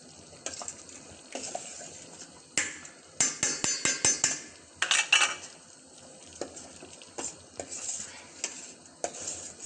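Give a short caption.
Metal ladle clinking and knocking against a steel pot while scooping thick tamarind chutney out to serve: irregular knocks throughout.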